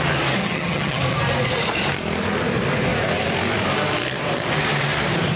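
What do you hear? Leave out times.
Several dirt bike engines revving up and down as they ride and jump ramps, inside a large indoor arena hall.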